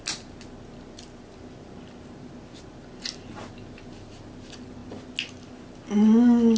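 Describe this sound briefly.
Close-miked eating of saucy nachos: a few sharp wet mouth clicks and smacks while chewing and licking fingers.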